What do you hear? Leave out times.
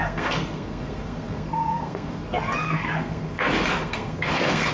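Newborn kittens, about 18 days old, mewing in high, thin calls that rise and fall.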